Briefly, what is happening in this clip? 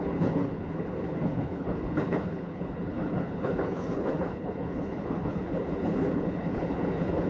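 Running noise of an Aonami Line electric train heard inside the driver's cab: a steady rumble and hum of wheels and motors with rail-joint clicks.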